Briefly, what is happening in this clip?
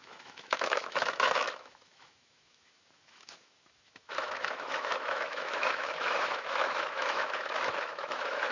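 Stream snails clattering into a plastic basin in two short pours.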